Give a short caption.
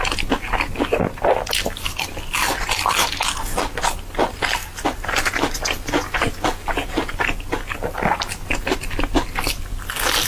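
Close-miked crunching bites and chewing of crispy fried chicken coated in cheese sauce, picked up by a lapel microphone near the mouth: dense, irregular crackling crunches throughout.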